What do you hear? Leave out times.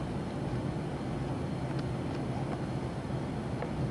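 Steady low mechanical hum of room noise, with a few short, sharp clicks.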